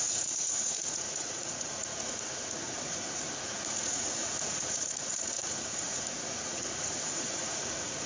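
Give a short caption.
Oil sizzling and crackling in a frying pan as a round slice of food fries, a steady hiss with fine pops.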